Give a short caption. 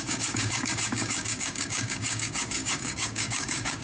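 Hand hacksaw cutting through a steel electrical conduit clamped in a vise: a continuous run of rasping back-and-forth strokes of the fine-toothed blade on metal.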